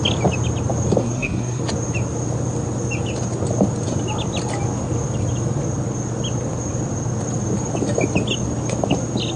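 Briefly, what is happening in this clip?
Two-week-old chicks of mixed breeds peeping softly as they settle to sleep.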